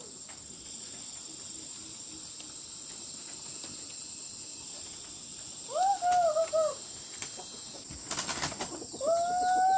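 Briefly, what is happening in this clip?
Steady high-pitched drone of insects, with a few faint knocks.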